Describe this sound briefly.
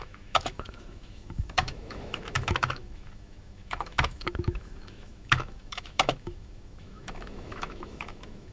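Typing on a computer keyboard: short, irregular runs of keystrokes with pauses between them.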